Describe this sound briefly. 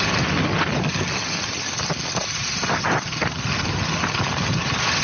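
Skis hissing and scraping over snow through a series of turns, with heavy wind rumble on the microphone from the speed.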